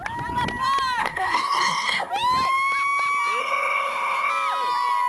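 A group of children shouting together in a drawn-out team cheer: several high voices held on long notes, the longest lasting about three seconds through the second half.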